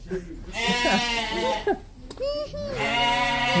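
Sheep bleating: two long bleats of about a second each, the first about a second in and the second near the end, with a short call between them.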